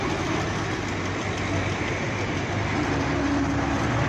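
Heavy vehicle engine running steadily under dense road-side noise, with a brief steady hum about three seconds in.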